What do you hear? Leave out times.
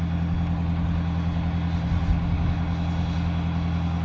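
Large military truck's engine idling steadily, a deep even drone.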